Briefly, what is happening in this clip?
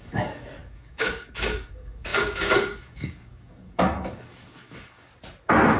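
A series of short, separate mechanical clunks and rattles from hands working on a two-stroke snowblower.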